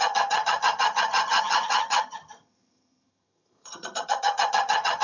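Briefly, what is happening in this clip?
Lemur calls.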